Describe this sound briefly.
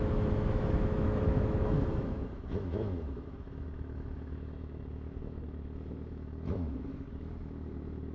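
Motorcycle ridden at a steady speed.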